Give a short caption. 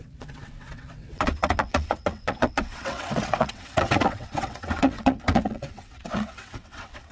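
Green bamboo poles knocking and clattering against one another as they are handled and laid side by side, a long run of sharp wooden knocks with some scraping in between, in a small earthen room.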